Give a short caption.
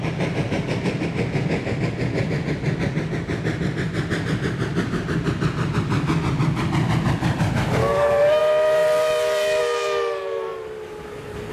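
Steam-hauled passenger train passing close by: steady rumble and clatter of wheels on the rails.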